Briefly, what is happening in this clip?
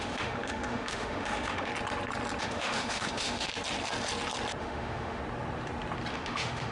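German shepherd puppy crunching and licking ice chunks from a handheld plastic tub.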